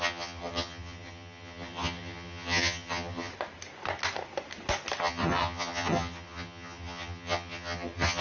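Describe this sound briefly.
Stiff clear plastic blister packaging crinkling and crackling as it is handled and cut open with scissors, in irregular sharp clicks and rustles.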